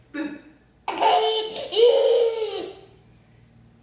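A toddler laughing: a short sound just after the start, then a loud, high-pitched two-part burst lasting about two seconds.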